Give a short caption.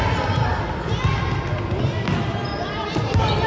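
A futsal ball being kicked and bouncing on a sports hall's wooden floor, with repeated sharp knocks among shouting voices of players and onlookers.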